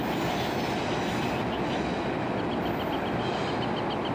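Double-stack container cars of a CSX intermodal freight train rolling past, a steady rumble of steel wheels on rail.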